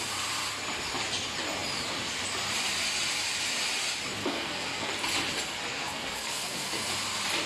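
Automatic caster-assembly machine running, with its vibratory bowl feeders and pneumatic stations: a steady hissing, rattling din over a faint low hum, with scattered clicks and one sharper click about four seconds in.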